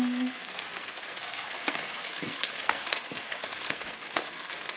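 Steady rain falling, an even hiss with scattered drip ticks.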